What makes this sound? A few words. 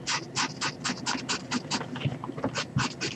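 marker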